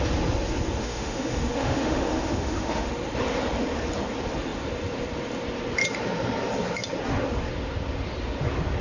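Egg-and-cabbage toast patties sizzling on a flat-top griddle, a steady hiss over a faint background hum. A sharp metal clink sounds about five and a half seconds in, and a lighter one a second later.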